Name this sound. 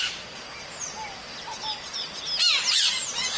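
parakeet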